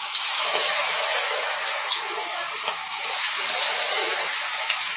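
Rava bonda batter balls deep-frying in hot oil in a steel kadai: a steady sizzle with small crackles and pops, swelling a little about three seconds in as more batter goes in.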